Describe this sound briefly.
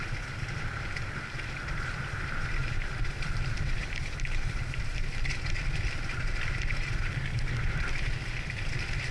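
Bicycle tyres crunching and rolling over a wet gravel trail at riding speed, with wind buffeting the microphone and scattered rattling clicks from the bike.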